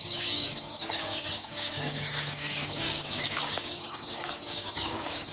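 Many caged kolibri ninja (small sunbirds) chirping together: a dense, continuous chatter of quick, high, down-slurred chirps.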